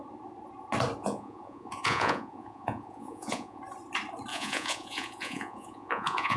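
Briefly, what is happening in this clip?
Clear cellophane wrap being torn and crinkled off a boxed tea set: irregular crackles and rustles, over a steady low hum.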